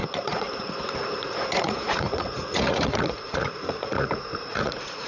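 Camera handling noise: a string of irregular knocks, clicks and rustles as the camera is set down and positioned on a surface.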